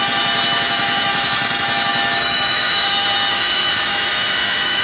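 CH-47 Chinook helicopter running steadily: a high turbine whine made of several held tones over the fast, even beat of its rotors.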